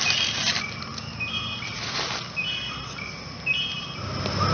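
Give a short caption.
Outdoor ambience with birds calling in repeated short high chirps.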